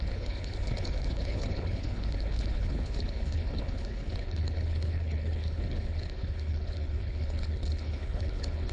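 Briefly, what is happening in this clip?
Yamaha Super Ténéré's parallel-twin engine running low and steady at slow speed down a very rough gravel track, with rattling from the ride over the stones.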